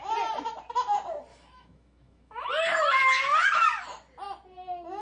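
Baby laughing hard in belly laughs: one burst at the start, a short pause, then a louder burst, and a few short high rising laughs near the end.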